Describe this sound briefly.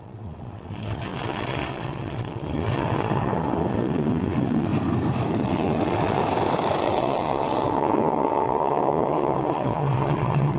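Automatic car wash spraying water over the car, heard from inside the car's cabin.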